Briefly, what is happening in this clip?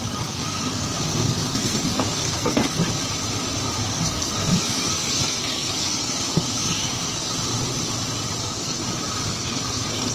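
Steady rushing noise of a sweet-maker's burner firing under a large iron kadai of simmering liquid.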